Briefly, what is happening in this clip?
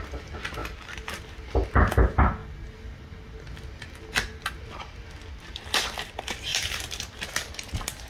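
Plastic shrink-wrap on a trading-card theme deck box being torn and crinkled as the box is opened and its contents are taken out. Scattered small clicks and rustles.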